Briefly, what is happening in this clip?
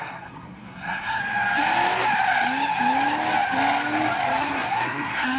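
Supercharged BMW E92 M3 V8 revving in a run of short rising pulls while its rear tyres squeal and skid in a smoky drift.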